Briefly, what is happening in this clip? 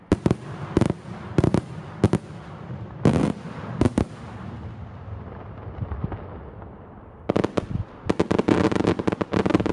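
Daytime aerial fireworks: shells bursting with sharp bangs.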